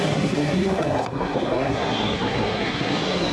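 Wind noise and road rumble from an Okinawa electric scooter accelerating, with a thin high whine from its electric motor that rises as it picks up speed, and a brief knock about a second in.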